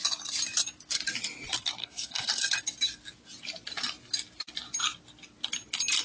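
Irregular light clicks and clinks from metal earrings and their display cards being handled.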